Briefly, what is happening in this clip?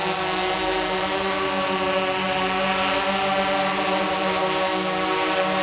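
Tarot X8 octocopter's eight motors spinning DJI 1552 propellers: a steady, loud multi-tone buzz.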